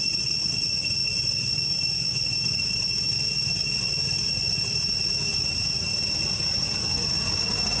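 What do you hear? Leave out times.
A steady high-pitched insect drone, as from a chorus of cicadas, held on one unbroken pitch throughout.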